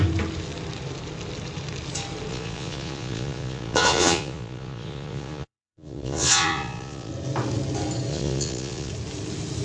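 Potatoes and onions sizzling and simmering in a pan on low flame. A metal pan lid clatters about three and a half seconds in, then, after a brief dropout, clanks and rings briefly.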